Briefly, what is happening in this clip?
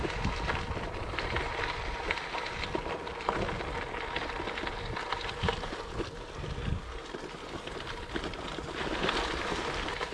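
Wind rumbling on the microphone of a camera riding on a bicycle along a gravel road, with the hiss of tyres rolling on gravel.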